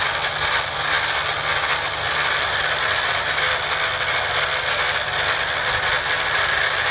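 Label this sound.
CNC mill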